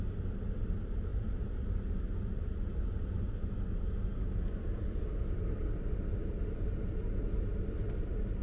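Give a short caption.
A car's steady low rumble from engine and road, heard from inside the cabin.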